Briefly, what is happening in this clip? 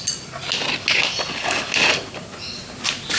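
Irregular sharp metallic clicks and clinks of a spanner working a fitting on the clutch hydraulic line.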